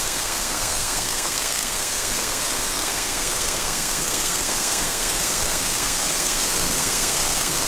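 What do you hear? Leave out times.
Shallow rocky stream rushing steadily over stones and a small cascade, an even hiss of running water.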